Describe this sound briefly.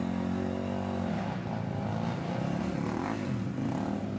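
Sport quad (ATV) engine revving up and down as it rides through mud and climbs a trail.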